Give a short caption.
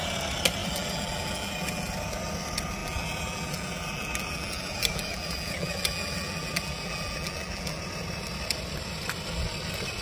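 Battery-powered 6-volt ride-on toy ATV driving along: a steady whir from its small electric motor and gearbox over the low rumble of hard plastic wheels rolling on asphalt, with scattered small clicks.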